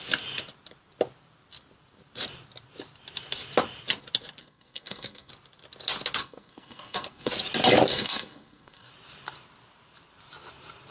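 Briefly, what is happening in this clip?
Plastic housing of a motion sensor being pried apart with a screwdriver and handled: scattered clicks, knocks and scrapes of plastic and circuit boards.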